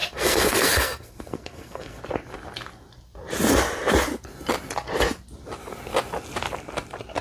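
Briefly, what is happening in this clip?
Close-miked eating.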